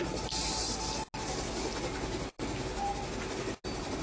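Coloured pencil rubbing on paper while shading: faint, soft scratching.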